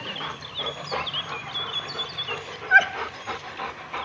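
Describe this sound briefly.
Dogs yipping and whining in many short, high calls.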